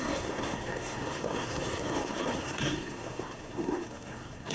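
A spoon stirring a caramel and soy-cream mixture in a stainless-steel saucepan over a soft steady sizzle, with two sharp clinks of the spoon against the pot, one midway and one near the end.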